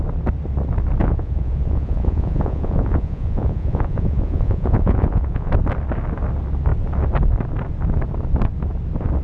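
Wind buffeting the microphone in irregular gusts on the open deck of a river tour boat, over a low steady rumble from the boat under way.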